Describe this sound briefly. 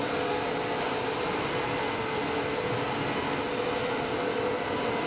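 Intermediate copper wire drawing machine with an inline annealer running: a steady machine hum with several held tones over an even rushing noise.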